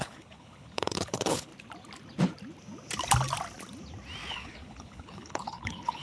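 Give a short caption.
Water in a swimming pool splashing and lapping in small, scattered bursts, with a few sharp clicks and knocks.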